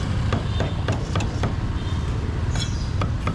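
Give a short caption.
Cleaver chopping barbecued meat on a thick round wooden chopping block.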